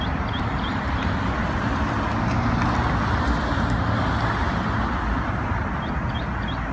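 Cars passing on a road, a steady rush of tyre and engine noise that swells about two and a half seconds in as a car goes by. A bird chirps rapidly, short high chirps about four a second, at the start and again near the end.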